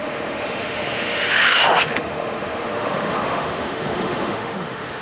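Ski jumper's skis hissing down the in-run track, swelling louder and cutting off sharply at the take-off about two seconds in. A steady rushing noise continues through the flight.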